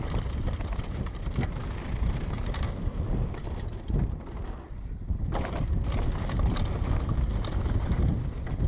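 Wind buffeting the helmet-camera microphone over the steady rumble of a Specialized Demo 8 downhill mountain bike descending a dirt trail at speed, with the tyres crunching on dirt and gravel and the bike rattling and knocking over bumps. About halfway through comes a brief denser clatter as the wheels cross a short wooden plank bridge.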